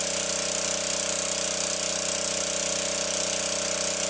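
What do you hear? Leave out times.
Small engine-driven water pump running steadily at a constant speed while it draws water out of a lake.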